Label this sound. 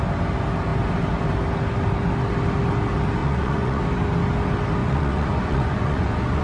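car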